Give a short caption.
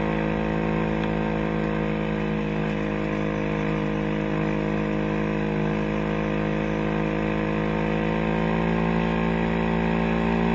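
Engine of a track-equipped ATV running steadily while riding through snow.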